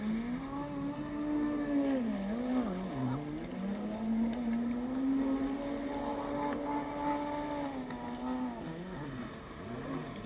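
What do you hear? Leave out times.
Jet ski engines running out on the water. Their pitch rises and falls over and over as they throttle up and back off, and at times two engines are heard at once.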